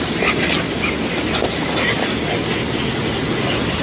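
A dog playing tug on a toy, making a few faint short sounds over a steady outdoor hiss, with one sharp click about one and a half seconds in.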